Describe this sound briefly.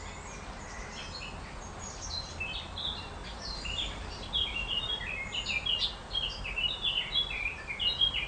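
Songbird singing in three bouts of rapid, high twittering phrases, with pauses between them, over a steady low background rumble.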